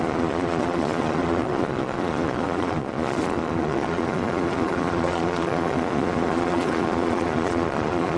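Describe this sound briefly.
Steady drone of a riverboat's engine running, heard from on board, with a constant hiss over it.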